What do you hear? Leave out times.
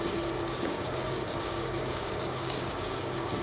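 Fiber laser marking machine engraving a picture into stainless steel: a steady hiss over a constant low hum.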